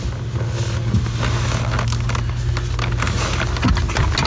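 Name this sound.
wiring harness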